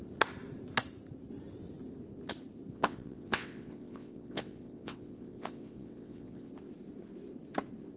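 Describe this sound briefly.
Hatchet chopping a thin wooden pole, trimming it with sharp single blows. About fifteen strikes come in quick runs of three or four, with short pauses between the runs.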